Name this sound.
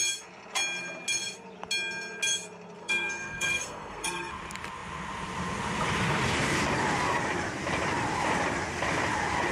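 train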